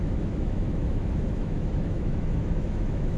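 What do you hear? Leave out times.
In-cabin drive noise of a VW Gol with the 1.6 CHT engine: engine running at a steady road speed under tyre and road rumble. The car is down on power, which the driver blames on the carburettor.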